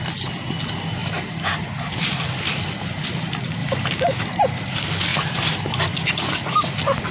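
Leashed boar-hunting dog giving short whines as it pulls through dry leaf litter, with rustling steps. The sound cuts off abruptly near the end.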